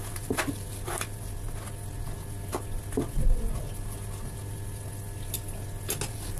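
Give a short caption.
A knife cutting through a crisp, crumbly baked cake in a metal tin: scattered crunches and scrapes in short bunches, over a faint steady hum.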